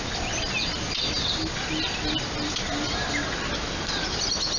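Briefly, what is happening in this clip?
Outdoor woodland sound of several wild birds calling: scattered chirps and quick rattling trills.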